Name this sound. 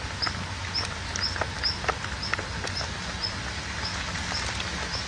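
ambience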